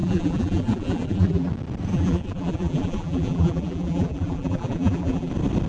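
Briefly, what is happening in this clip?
Car driving at speed, heard from inside the cabin: a steady low rumble of road and engine noise, with some wind on the microphone.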